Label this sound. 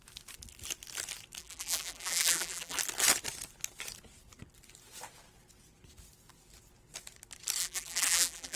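card pack wrapper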